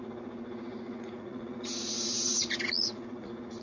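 Barred owl nestling giving one raspy begging hiss about two seconds in, followed by a short squeaky note, over a steady low hum.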